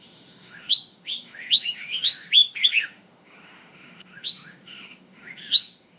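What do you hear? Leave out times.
Female red-whiskered bulbul calling: quick bursts of sharp, high chirps and chatter.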